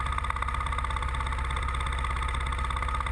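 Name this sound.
tractor engine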